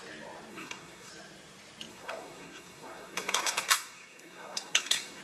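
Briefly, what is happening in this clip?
Metal cans of kidney beans being opened, drained and tipped out: irregular clinks, taps and scrapes of metal.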